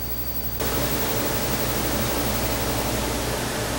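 Steady background hiss with a low hum under it, stepping up a little about a second in; no distinct event.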